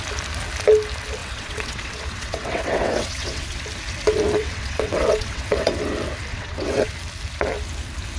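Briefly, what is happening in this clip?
Tomato and onion sauce sizzling and simmering in a large frying pan, with a metal spoon stirring and scraping against the pan.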